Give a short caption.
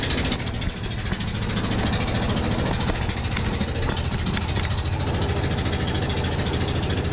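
Small wooden fishing boat's engine running steadily under way, a constant low drone.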